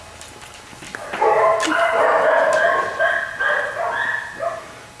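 Dogs barking repeatedly, a run of short barks starting about one and a half seconds in and going on for several seconds.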